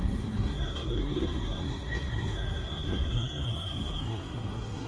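R46 subway train rumbling along the rails with a high, steady wheel squeal that dips slightly in pitch near the end as it slows into a station. A few sharp clicks are heard along the way.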